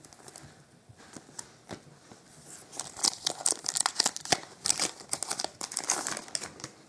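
Trading-card pack wrapper and plastic card sleeves crinkling in the hands, a rapid crackle that is sparse at first and densest from about two and a half to six and a half seconds in.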